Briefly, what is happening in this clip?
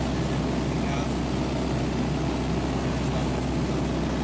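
Light aircraft's engine and propeller droning steadily, heard inside the cockpit.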